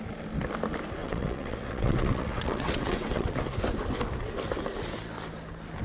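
Electric mountain bike riding down a rough enduro trail: tyres on dirt and stones, with the bike clattering over bumps and wind noise on the microphone, busiest in the middle.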